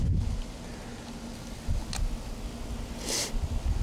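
Handling noise as a charger is plugged into a plastic power strip: a few low bumps, a sharp click about two seconds in, and a short rustle of cable a little past three seconds, over a low rumble.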